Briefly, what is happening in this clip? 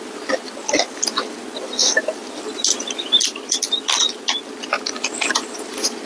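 Close-miked chewing and mouth sounds of two people eating by hand: an irregular stream of short, sharp wet clicks and smacks, some loud.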